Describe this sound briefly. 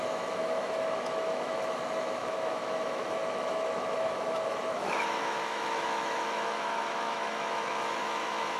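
Small milling machine's spindle motor running with a steady whine while a cutter bores a 3/8-inch hole through a thin metal plate.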